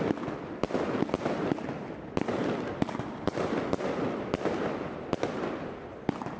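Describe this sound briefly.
Consumer firework cake (battery) firing shot after shot: rapid launch thumps and bursting reports over a constant crackle.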